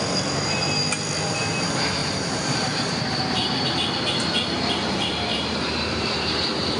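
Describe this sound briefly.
Steady roadside traffic noise, with people talking in the background and an occasional short horn toot.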